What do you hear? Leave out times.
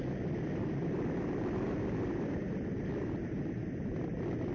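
Go-kart engine heard from a camera mounted on the kart, running loud throughout. Its pitch dips and rises as the kart works through the corners.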